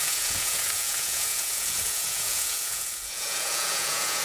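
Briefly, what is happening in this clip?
Meat cubes sizzling as they fry in hot oil in a stainless steel pot, stirred with a silicone spatula.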